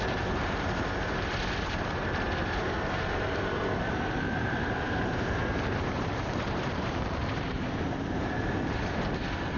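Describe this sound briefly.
ATV (quad bike) engine running steadily as the quad is ridden along the beach.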